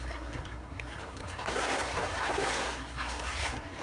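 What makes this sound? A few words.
pool water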